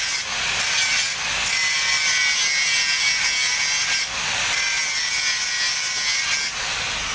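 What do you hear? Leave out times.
Angle grinder working a steel plate.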